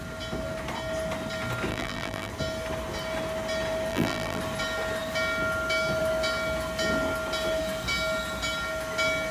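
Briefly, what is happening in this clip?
Norfolk & Western J Class 611 steam locomotive rolling past: an even beat of exhaust chuffs over a constant high whine.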